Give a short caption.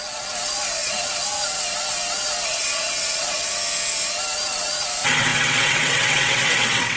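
Small electric motor of a homemade slot car tire truer, running on 6 volts, whining steadily as it spins a slot car's rear axle. The rubber tires grind against sandpaper to be trued, and the motor's pitch wavers as they are pressed down.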